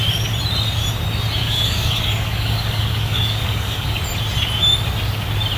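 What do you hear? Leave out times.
A large flock of birds calling all at once: a dense, continuous high chatter of many small overlapping calls, over a steady low hum.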